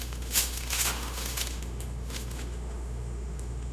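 Foil trading-card pack wrapper crinkling as it is handled and torn open. A few short rustles come in the first two or three seconds, the loudest about a second in, over a steady low electrical hum.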